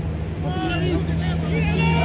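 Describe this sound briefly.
Players' voices calling out across an outdoor soccer pitch, short shouts scattered through, over a steady low rumble. A few sharp single knocks.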